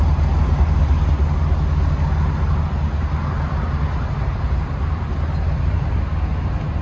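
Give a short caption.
Porsche 993's air-cooled flat-six engine idling steadily. It is a little louder from behind the car at the exhaust and a little softer from the front.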